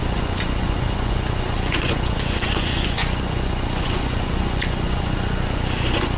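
A few small, scattered clicks and crackles as rainbow Nerds are eaten and their cardboard box is handled, over a steady faint hiss.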